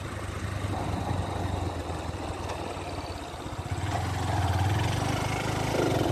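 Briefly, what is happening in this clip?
Motorbike engine running steadily as it rides along a road, gradually getting louder.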